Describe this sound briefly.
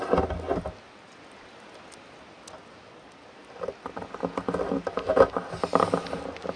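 Footsteps and movement crunching over gravelly ground with twigs, in three bursts separated by short pauses.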